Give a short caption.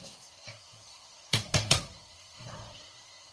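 Metal ladle stirring thick wheat porridge (harisa) in a stainless steel pot.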